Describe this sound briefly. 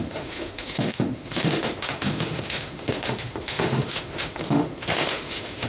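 Hand wire cutters snipping and snapping through a hair dryer's coiled heating-element wires as the heater is cut away from the motor: a fast, irregular run of sharp clicks and snaps.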